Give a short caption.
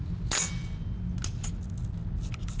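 AR-15 pistol chambered in .300 Blackout firing four loud shots in an indoor range, each with a long echoing tail.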